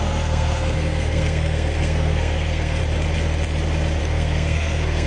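Hydraulic excavator's diesel engine running steadily, an even low drone with no revving.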